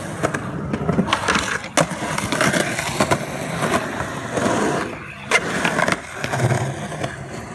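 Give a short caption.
Skateboard wheels rolling over rough concrete with a steady grinding rumble, broken by a handful of sharp clacks as the board hits the ground.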